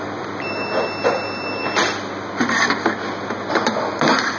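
Light scattered clicks and knocks as multimeter test probes and parts are handled on a workbench, more frequent in the second half. A faint steady high beep runs from about half a second in for about a second and a half, typical of a multimeter's continuity tester.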